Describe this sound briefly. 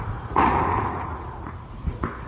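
Tennis balls struck by racket strings in an echoing indoor hall: three solid hits.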